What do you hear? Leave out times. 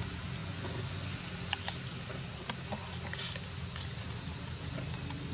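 Steady high-pitched drone of a forest insect chorus.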